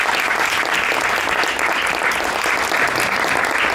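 Audience applauding, a dense, steady stream of hand claps.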